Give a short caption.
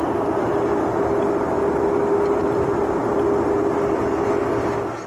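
Jet airliner engines running with a steady rumble and a faint steady hum.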